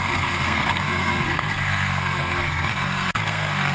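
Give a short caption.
Stock Car Brasil race car's V8 engine at speed, heard loud from inside the cockpit.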